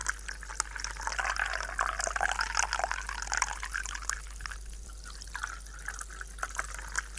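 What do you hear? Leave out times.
A carbonated drink poured into a glass over ice, the pour hissing and fizzing with a dense fine crackle of bursting bubbles.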